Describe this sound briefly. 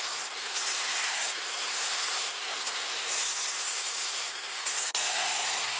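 Electric angle grinder grinding a steel knife blade, throwing sparks. The motor whine wavers up and down in pitch as the disc is pressed and eased along the metal.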